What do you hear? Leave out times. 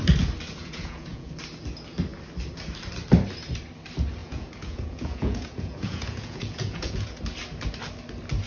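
Several dogs playing tug of war over a plush toy: claws clicking and scrabbling on a hardwood floor in irregular bursts, with low play growling.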